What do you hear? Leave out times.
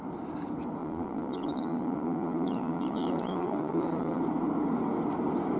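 Diesel locomotive engine running as the locomotive approaches, a steady low rumble growing steadily louder.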